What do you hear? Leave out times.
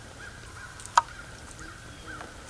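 Beagle pack baying in the distance while running a rabbit.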